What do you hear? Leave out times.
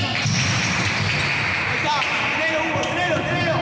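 A basketball dribbled and bouncing on a hardwood court in an echoing gym, with players' voices calling out over the play.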